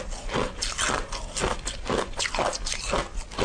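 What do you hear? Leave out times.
Hard clear ice being bitten and chewed close to a lapel microphone.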